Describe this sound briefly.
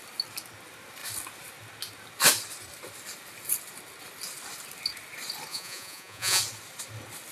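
Scattered light taps, clicks and rustles of a kitten batting at a dangling toy on a string and shifting in a straw-lined nest.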